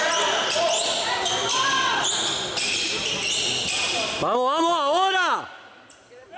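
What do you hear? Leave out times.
Basketball game in a gym: the ball bouncing on the hardwood amid shouting voices, all echoing in the hall.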